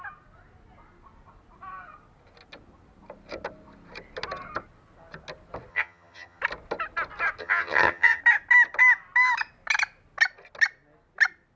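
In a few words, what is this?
junglefowl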